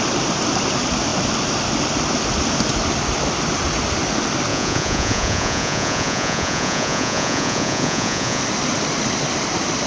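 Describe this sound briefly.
River water flowing over and around rocks: a steady rushing sound.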